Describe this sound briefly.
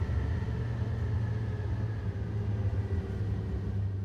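Cabin noise of an Alstom Citadis light rail train running at speed: a steady low rumble from the wheels on the track.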